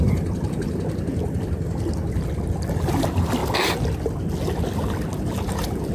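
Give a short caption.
Seawater lapping and sloshing among concrete breakwater blocks over a steady low rumble.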